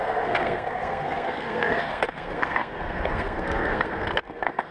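Skateboard wheels rolling steadily over concrete, with a few sharp knocks spread through the roll.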